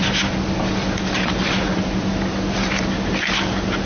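Pages of a thick paper booklet being turned by hand: several brief soft swishes and rustles, the loudest about three and a half seconds in, over a faint steady hum.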